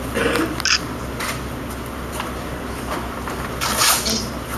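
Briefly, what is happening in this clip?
Riot-gear arm guard being strapped onto an officer's arm.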